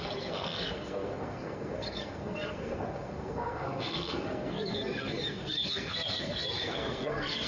Leonardo Square, Univeristy of Pavia, Italy - birds on the medieval towers
in front of the three medieval towers, also courtyard of the University, lots of different kind of birds make their nest in the holes of the tower. People passing by in the background.
27 October 2012